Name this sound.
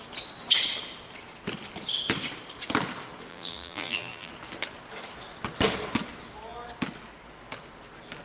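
basketball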